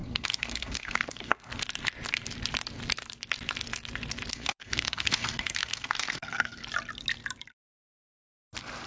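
Close-miked cake-decorating sounds: sticky, crackly squishing of cream and soft sponge being pressed, spread and smoothed with a plastic scraper, with a faint steady hum underneath. It comes in cut segments, breaking off briefly about four and a half seconds in and stopping suddenly about seven and a half seconds in.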